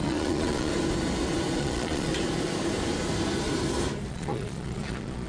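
High-pressure gas wok burner running at full flame under a wok of stir-fried noodles, with a few scrapes of a metal spatula on the wok. A little over three and a half seconds in, the burner's rush stops abruptly, leaving a quieter low hum.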